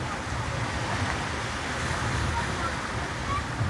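Wind buffeting the camcorder microphone in an uneven low rumble over a steady wash of sea surf, with a few faint short chirps here and there.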